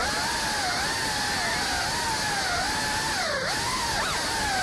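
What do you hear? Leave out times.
GEPRC Cinelog 35 cinewhoop's brushless motors and ducted propellers whining in flight, the pitch constantly rising and falling with throttle over a steady hiss.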